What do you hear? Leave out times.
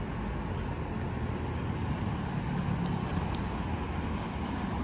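Steady city street traffic noise, with motor vehicles running close by and a low rumble.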